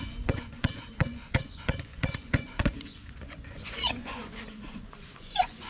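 A ball bouncing steadily, about three bounces a second, stops about two and a half seconds in and bounces twice more near the end. In between, a Rottweiler gives a couple of short, high whines, the sign of a dog worked up over the ball.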